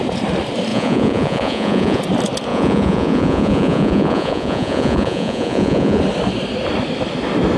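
Sea surf and wind buffeting the microphone: a steady rushing noise that swells and dips.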